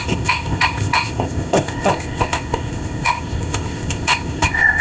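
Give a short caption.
Chickens clucking in a run of short, sharp clucks.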